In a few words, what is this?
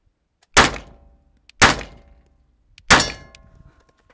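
pistol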